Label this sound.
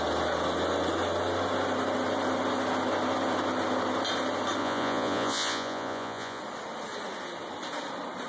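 drilling rig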